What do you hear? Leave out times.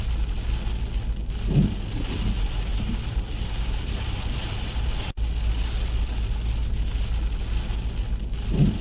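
Steady road and rain noise heard from inside a truck driving on a wet road, drops spattering the windshield.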